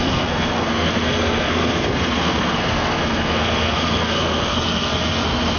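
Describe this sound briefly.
Steady drone of vehicle engines pulling uphill, with road and tyre noise and wind on the microphone.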